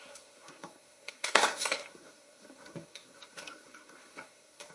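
Small plastic clicks and rattles of test leads being handled, caps pulled off and the plugs wiggled into the station's front-panel jacks, with one louder scraping clatter about one and a half seconds in.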